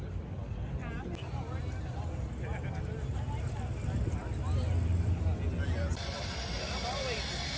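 Chatter of a crowd of people over a low car-engine rumble that swells louder about four seconds in.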